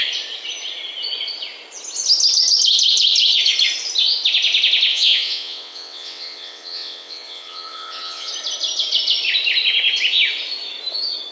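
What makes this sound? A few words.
bird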